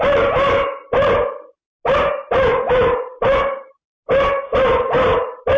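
A dog barking loudly and repeatedly, in quick runs of about four barks separated by short pauses.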